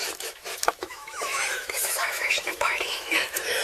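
Soft whispered talk over scattered clicks of tongs and chopsticks against bowls and a tray of saucy food during a mukbang.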